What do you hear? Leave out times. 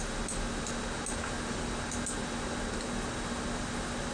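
Scattered sharp clicks of a computer mouse and keyboard, some in quick runs of three or four, over a steady electrical hum and hiss.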